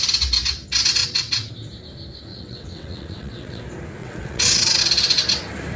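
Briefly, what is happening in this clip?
A caged male common iora (sirtu) singing in full voice, in rapid chattering bursts repeated over and over.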